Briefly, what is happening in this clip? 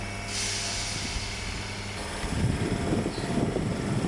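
Strathclyde SPT electric multiple unit pulling away along a platform: its motor whine rises steadily in pitch as it gathers speed, over repeated clicks and knocks from the wheels on the rails.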